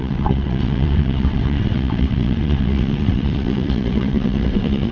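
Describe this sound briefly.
Steam-hauled train running along the track, with a steady heavy rumble and wheels clicking over the rails.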